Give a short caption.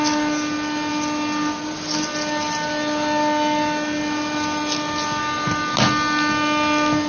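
Steady electrical hum, with a few faint snips of scissors cutting thin paper.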